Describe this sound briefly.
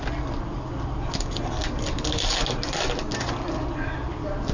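2021 Upper Deck Goodwin Champions foil card packs being torn open and crinkled one after another.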